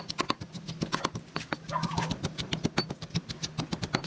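Stone mortar and pestle pounding red onion and garlic: rapid knocks of the pestle, about six a second. A steady low hum sits underneath and stops shortly before the end.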